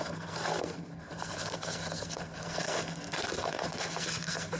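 A molded paper-pulp box being handled and opened, with the tissue paper inside crinkling in the hands in irregular rustles, busiest a little past the middle.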